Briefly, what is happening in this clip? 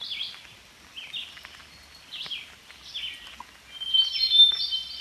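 Songbirds singing in a spruce forest.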